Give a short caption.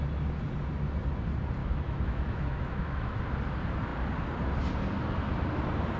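Road traffic on a city avenue: vehicles pass one after another with a low rumble.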